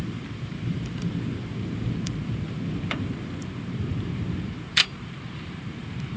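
Rolling thunder: a long, low rumble that eases off about five seconds in. A few sharp clicks sound over it, the loudest about five seconds in.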